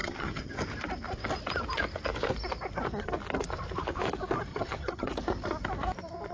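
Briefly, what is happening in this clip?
A flock of chickens clucking softly while pecking cornmeal off a round flat pan, their beaks tapping the pan in a quick, irregular patter of clicks.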